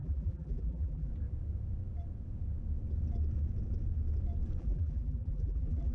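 Steady low rumble of engine and road noise inside a moving vehicle's cab, getting a little louder about three seconds in.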